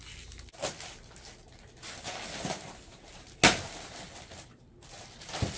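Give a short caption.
Cardboard box and styrofoam packing being handled and pulled apart: scattered knocks, scrapes and rustles.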